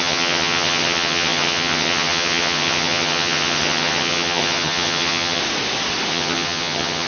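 Heavy hurricane rain pouring down steadily, a dense even hiss.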